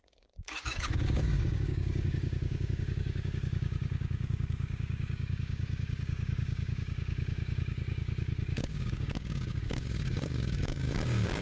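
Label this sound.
motorcycle exhaust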